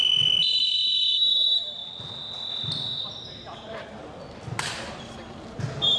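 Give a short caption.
Basketball being bounced on a hardwood court in a large hall.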